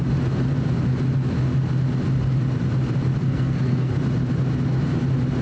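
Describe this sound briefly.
ATR 42-600 turboprop engines and propellers running at taxi power, heard from inside the cabin as a steady, even drone with a strong low hum.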